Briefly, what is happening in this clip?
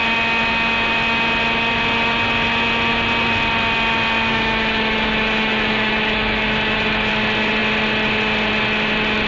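The Zenoah G29RC two-stroke gasoline engine of an RC Mongoose helicopter, heard up close from a camera on board, running steadily at flight speed.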